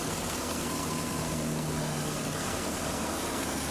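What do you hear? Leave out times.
BATALA wheat thresher threshing wheat, driven through a PTO shaft by a New Holland Fiat 480 diesel tractor: a steady, loud mechanical din of the spinning drum and the tractor engine, with a constant low hum and a thin whine.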